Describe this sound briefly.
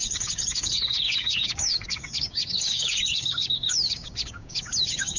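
Small-songbird lure call (suara pikat burung kecil).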